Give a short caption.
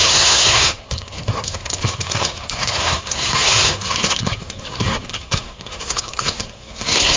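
A plastic courier mailer bag being crinkled and torn open by hand.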